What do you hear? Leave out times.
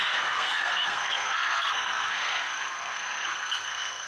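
A large flock of parrots and macaws calling together in a dense chatter that slowly fades away. A thin, steady, high insect-like whine runs underneath.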